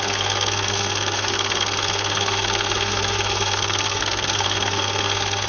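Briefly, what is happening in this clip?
Steady machine hum over a constant hiss. It runs unchanged and does not follow the trains on screen.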